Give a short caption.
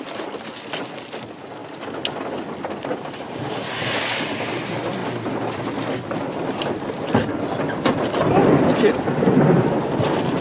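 Rain falling on and around a vehicle, heard from inside the cabin.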